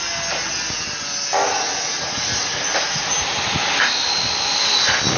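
Power tool cutting metal, a loud steady high-pitched cutting noise that stops right at the end.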